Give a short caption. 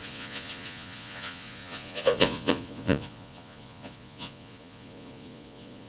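A whole Waigieu sea perch and garlic cloves sizzling and crackling in hot oil in a non-stick frying pan.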